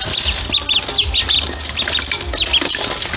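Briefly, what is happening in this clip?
A brood of ducklings peeping continuously, many short high cheeps overlapping, with sharp little clicks and taps of bills pecking at grain in a metal bowl.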